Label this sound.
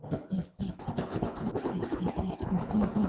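paint roller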